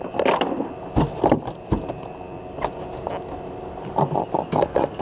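Scattered knocks, clicks and scrapes of fishing gear being handled on a small boat, the loudest a pair of knocks about one and a half seconds in, over a faint steady hum.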